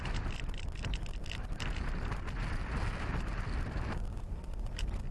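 Wind noise from airflow buffeting the microphone of a camera mounted on an RC glider gliding with no motor running: a loud, steady low rumble and hiss with scattered faint ticks. The hiss thins out for a moment about three and a half seconds in.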